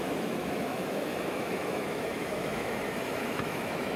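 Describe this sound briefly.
Steady roar of background noise in a busy indoor exhibition hall, even and unchanging, with a few faint high whistling tones.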